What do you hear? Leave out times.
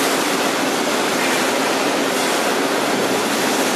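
Cassava dry sieve, a rotating mesh drum, running steadily with its feed belt conveyor. A continuous mechanical rumble with a steady hum, and irregular clatter from cassava roots tumbling inside the drum.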